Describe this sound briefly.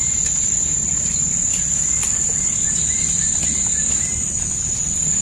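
Insects droning steadily at one high pitch.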